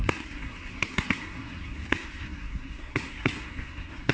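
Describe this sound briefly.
Aerial fireworks display.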